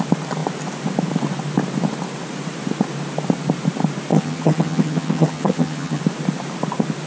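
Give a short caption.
Muffled underwater sound through a submerged camera's housing.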